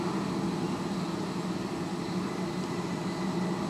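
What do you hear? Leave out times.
Steady hum of distant city traffic, swelling a little now and then, picked up through the horns of a sound-mirror listening apparatus.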